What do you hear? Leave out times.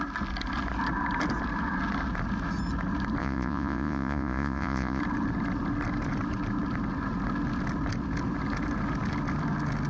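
A mountain bike rolling fast down a dirt road, heard from a bike-mounted action camera.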